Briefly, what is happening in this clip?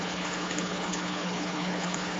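Steady low electrical hum and hiss with a few faint, scattered clicks from working a computer's mouse and keys.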